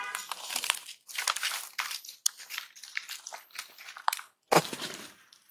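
A baby pig-tailed macaque gives a brief squeal, then dry leaves and ground litter crackle and crunch as the monkeys scuffle, with one louder thump about four and a half seconds in.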